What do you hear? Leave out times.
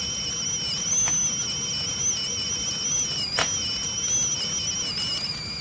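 Stovetop tea kettle whistling at the boil.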